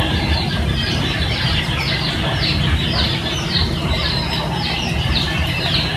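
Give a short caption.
Birds calling.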